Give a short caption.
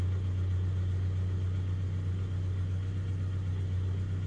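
A vehicle's engine idling steadily as it warms up after a cold start.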